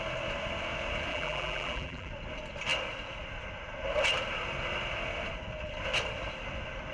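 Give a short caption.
Stadium Super Truck's V8 engine racing flat out as heard onboard.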